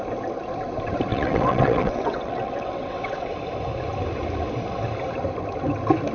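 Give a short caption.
Underwater ambience of a scuba dive: steady bubbling and hiss from divers' exhaled air.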